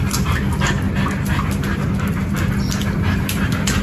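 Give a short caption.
Wet Siberian husky panting during its bath, with water spattering and dripping onto a tiled floor.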